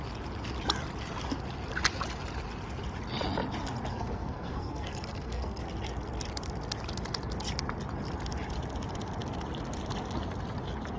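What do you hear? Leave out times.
Waterfowl calling, with honks and quacks, and scattered short clicks over a steady low background rumble.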